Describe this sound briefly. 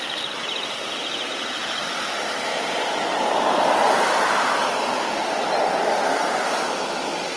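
Steady rushing outdoor background noise that swells and fades a few times.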